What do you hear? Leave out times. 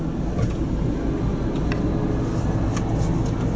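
Car engine idling, heard from inside the cabin as a steady low hum, with a few scattered light clicks and knocks.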